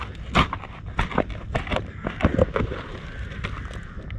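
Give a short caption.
Steel spade cutting into and lifting heavy soil: repeated crunching scrapes of the blade through earth, with sharp knocks as it is driven in.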